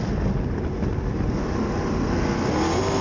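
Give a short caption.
Outlaw sprint car's V8 engine at racing speed, heard from inside the cockpit.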